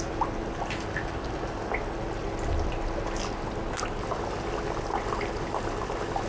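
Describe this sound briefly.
Semolina-and-jaggery pitha discs deep-frying in a pan of hot oil: a faint steady sizzle with scattered small pops and crackles, over a faint steady hum.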